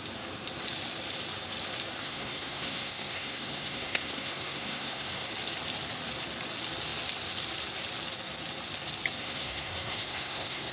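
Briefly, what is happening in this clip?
Hot oil sizzling as panko-breaded pieces are deep-fried in a frying pan.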